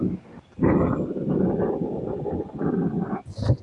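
Handheld gas torch flame running faintly with a rough rushing sound, stopping about three and a half seconds in.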